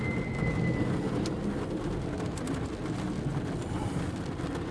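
Loaded autorack freight train rolling past close by: a steady rumble of steel wheels on rail with scattered clicks, heard from inside a car. A faint high squeal fades out in the first second.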